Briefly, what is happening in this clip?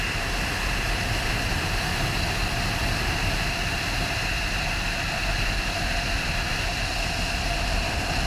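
Sportbike riding at a steady cruise: the engine's constant note under heavy wind rush at speed, with a steady whine on top and no gear changes or revving.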